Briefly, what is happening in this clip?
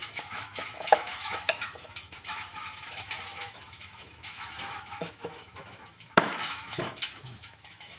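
Metal clutch cover of a Yamaha Vega ZR engine being handled and seated onto the engine case, with scattered clicks, knocks and a few sharp taps.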